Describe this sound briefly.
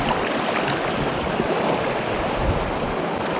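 Shallow, stony mountain stream running steadily over rocks, with occasional low rumbles underneath.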